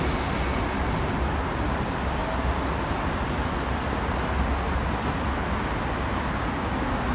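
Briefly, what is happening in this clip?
Steady city background noise: a hum of distant traffic with no single sound standing out.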